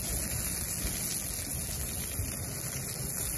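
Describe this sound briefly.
Meat sizzling in a hot cast iron skillet over a wood fire, a steady hiss that starts suddenly as the meat goes into the pan.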